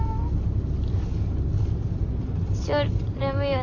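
Steady low rumble of engine and road noise inside a car's cabin. In the last second a woman's voice comes in, high-pitched and drawn out.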